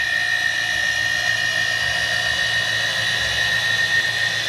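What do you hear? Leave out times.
Electric Jetmatic shallow-well jet pump running with a loud, steady, high-pitched whine. The owner thinks it is likely just worn bearings.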